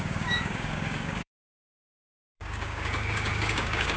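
Outdoor street background noise with a steady low rumble. It cuts to dead silence for about a second, one and a half seconds in, then resumes.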